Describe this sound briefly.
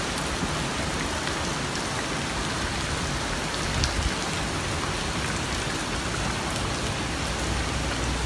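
Heavy typhoon rain falling and pattering on wet pavement as a dense, steady hiss.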